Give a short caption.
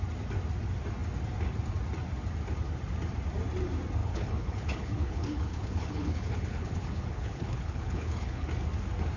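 Sumitomo Heavy Industries rubber-belt moving walkway running under a rider: a steady low rumble.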